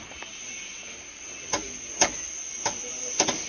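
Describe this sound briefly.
Several sharp clicks and knocks at uneven intervals, from parts of a backhoe loader's cab being handled, over a steady high hiss.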